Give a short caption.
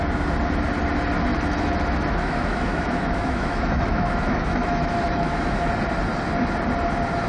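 Electric train moving through a station's track area: a steady rumble with a thin, steady whine above it.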